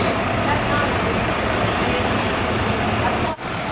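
Loud, steady background din with a few faint, indistinct voices. It drops out sharply for a moment near the end.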